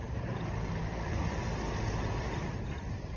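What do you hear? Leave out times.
Bus engine running steadily with the rumble and hiss of tyres on a rough gravel road, heard from on board.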